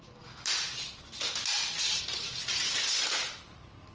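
Steel tape measure being taken off a board and its blade retracting into the case: a run of sharp clicks and snaps with sliding, rasping noise between them.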